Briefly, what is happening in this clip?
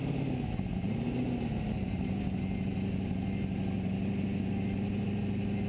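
Formula Offroad buggy's engine heard from inside the cockpit.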